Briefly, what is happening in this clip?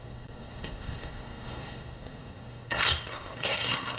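A cleaver-style kitchen knife slicing a block of Spam on an end-grain wooden cutting board.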